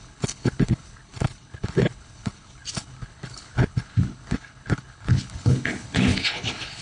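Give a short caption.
Kitchen knives and food being handled on a plastic cutting board: soft knocks, taps and scrapes.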